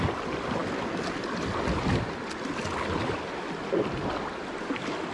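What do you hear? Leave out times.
Creek water rushing over a shallow riffle around a kayak.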